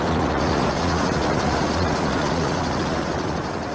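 Recon Scout XT throwable reconnaissance robot driving over asphalt: a steady whir of its small drive motors and its wheels rolling on the gritty surface, easing off slightly near the end as it moves away.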